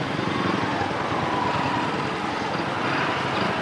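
Motorcycle engine running steadily while under way, with wind buffeting the microphone.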